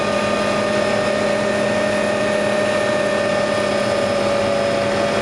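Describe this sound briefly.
Helicopter engine and rotor running steadily in level flight, heard from inside the cabin as a constant loud drone with a steady whine over it.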